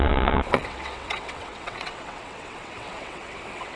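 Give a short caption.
Car driving, heard from inside the cabin.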